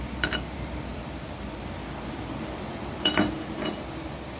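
Metal clinks from a steel L-shaped drain-plug key: a couple of light clicks against the oil drain plug about half a second in, then a louder, ringing clink as the key is set down on a concrete floor about three seconds in, with a lighter tick just after.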